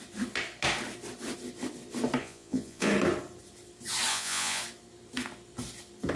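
Hands working bread dough: soft rubbing as dough is rolled into balls on a work surface, with a few light knocks as the balls are set into a cake pan.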